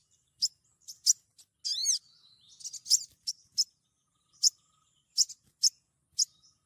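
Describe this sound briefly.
Female olive-backed sunbird calling to males.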